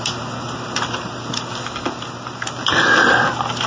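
A few faint clicks from a plastic LEGO-brick tank model handled and turned over in the hands, with a short rustle a little before the end.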